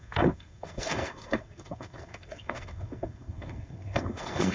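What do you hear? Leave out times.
Scattered light taps and knocks of tools and fret wire on the bass neck and wooden workbench during fretting.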